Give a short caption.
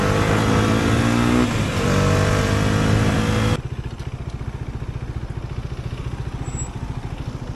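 Sport motorcycle engine accelerating through the gears: its pitch climbs and drops back at each shift, several times in a row.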